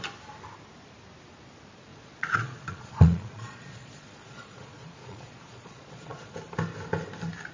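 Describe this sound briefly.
Screwdriver working screws inside a variable frequency drive's sheet-metal case: scattered clicks, scrapes and metallic clinks of the tool and the case being handled.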